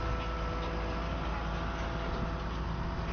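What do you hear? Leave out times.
Large pumpkin harvesting machine running steadily: a constant engine and machinery drone with a steady hum, and a few light clicks over it.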